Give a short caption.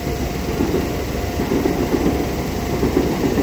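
A train passing at a Japanese level crossing.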